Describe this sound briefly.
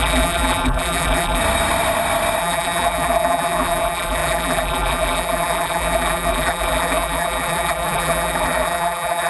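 Steady jet noise inside an F-16 cockpit in flight: engine and rushing air.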